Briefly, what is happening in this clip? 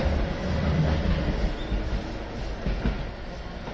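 Keihan 600-series two-car train pulling away and running off along the track, its wheels rumbling and clacking over the rails.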